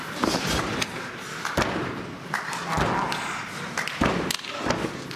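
Several irregular dull thumps of wrestlers' bodies and limbs hitting the canvas of a wrestling ring as they grapple on the mat.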